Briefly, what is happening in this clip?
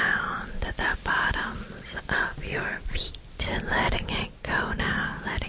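A woman whispering softly throughout, breathy and without voice, broken by many small sharp clicks.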